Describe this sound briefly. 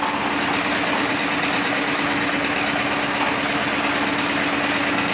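Generator set's engine running steadily just after start-up while its throttle is set to bring the output up to voltage.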